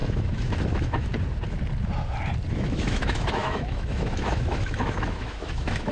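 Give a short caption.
Mountain bike descending a rough singletrack trail: wind rumbling on the ride camera's microphone, with the bike rattling and knocking over roots and rocks.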